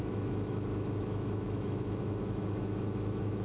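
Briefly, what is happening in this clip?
A light helicopter's engine and main rotor running steadily, heard from inside the cockpit. A loud, even low hum with a fast, regular pulsing from the blades.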